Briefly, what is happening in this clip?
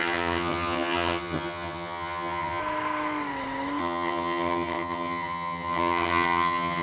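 BMW M3 drift car's engine held high in the revs, its pitch swinging up and down again and again as the throttle is worked through a sliding drift.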